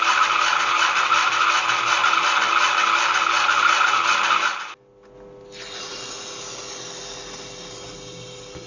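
Small DC gear motor running a homemade syringe-piston air compressor, whirring with a fast, even clatter as it pumps the piston back and forth. It cuts off suddenly about five seconds in, and a much quieter steady hum follows.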